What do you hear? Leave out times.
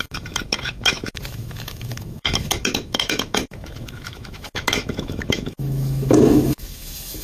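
Metal spoon stirring a thick spice marinade in a glass baking dish, clinking and scraping against the glass in quick irregular taps.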